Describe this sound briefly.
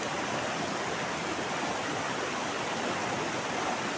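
Shallow rocky river running fast over stones and riffles: a steady rush of water.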